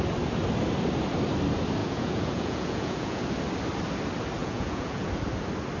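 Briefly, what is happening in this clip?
Ocean surf on a sandy beach.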